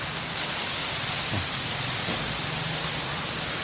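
Steady outdoor background hiss, even throughout, with no distinct sounds standing out.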